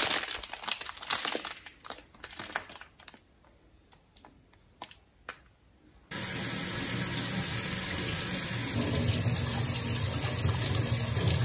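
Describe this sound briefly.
A few knocks and clatters.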